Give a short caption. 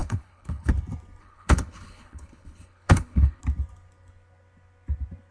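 Typing on a computer keyboard.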